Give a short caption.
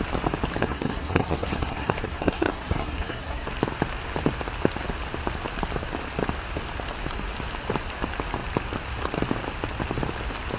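Steady rain falling on forest foliage and a wet path: an even hiss with many close drops tapping irregularly.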